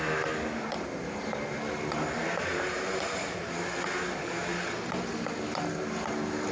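Footsteps on stone paving, sharp clicks roughly twice a second, somewhat irregular. Faint low sustained notes that change pitch run underneath.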